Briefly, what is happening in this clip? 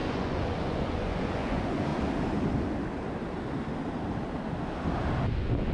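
Ocean surf breaking and washing up a sand beach, a steady rushing wash, with wind buffeting the microphone.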